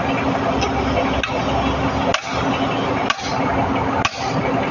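Steel hand hammer striking a steel bar, six sharp metallic blows at about one a second, driving the bar out of a hydraulic breaker part.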